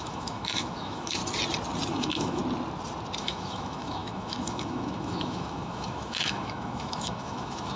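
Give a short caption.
Weeds being pulled by hand from among loose pebbles: faint, irregular crunches and clicks as the stems tear and the stones shift.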